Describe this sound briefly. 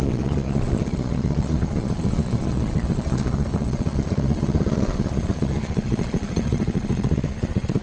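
Predator 212 Hemi single-cylinder four-stroke engine on a Coleman CT100U mini bike running under way at a steady speed, a loud even drone with a few brief dips in revs.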